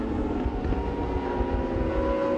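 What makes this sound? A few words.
motorcycle engine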